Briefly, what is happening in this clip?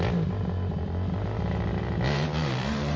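Enduro dirt bike engine running and revving.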